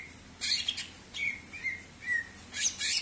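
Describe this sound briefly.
Male cucak ijo (green leafbird) singing hard in the prolific 'gacor' manner: quick runs of short, falling whistled notes mixed with sharp high chips, in bursts separated by brief pauses.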